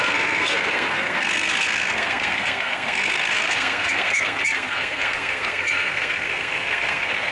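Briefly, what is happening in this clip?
Tractor engines running with a steady mechanical clatter and scattered knocks, heard on an old film soundtrack.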